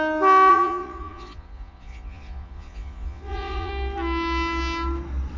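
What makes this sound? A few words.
train horn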